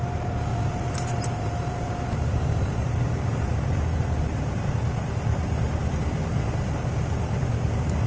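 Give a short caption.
Steady low drone of running machinery in the background.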